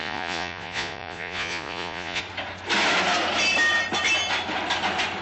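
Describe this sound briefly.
Loud, harsh noise from track-repair machinery working on the rails.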